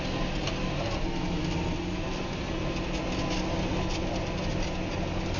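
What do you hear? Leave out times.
John Deere 8320 tractor's six-cylinder diesel engine running steadily under load while pulling a disc harrow, heard from inside the cab, with light rattles throughout.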